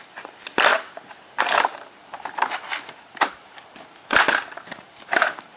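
Polypropylene plate-lock strips knocking and scraping as they are set down against a steel road plate on asphalt: a string of irregular knocks and scrapes, the sharpest a crisp click about four seconds in.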